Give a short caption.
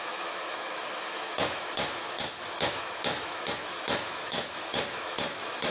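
Hand hammer striking a hot nail on a small cast iron hobby anvil to flatten it.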